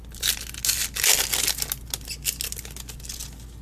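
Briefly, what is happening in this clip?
A Topps Gold Label trading-card pack wrapper being torn open.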